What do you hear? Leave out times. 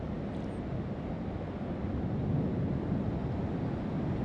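Ocean surf washing onto a beach, a steady rush that swells and eases.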